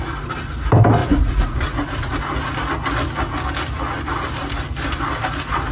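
Silicone pastry brush spreading melted butter over a thin pastilla sheet on a metal tray: a soft, repeated rubbing of stroke after stroke, with a single thump about half a second in.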